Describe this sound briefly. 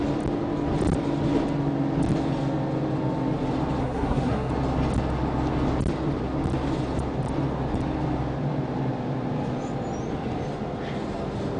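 Orion V city bus heard from inside the passenger cabin while driving: the engine and drivetrain run steadily with a droning hum and road rumble.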